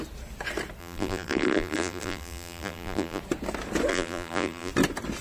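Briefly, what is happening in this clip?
Hard plastic clicks and knocks as screwdrivers are handled in the moulded plastic insert tray of a Festool Systainer organizer and the tray is lifted out of the box.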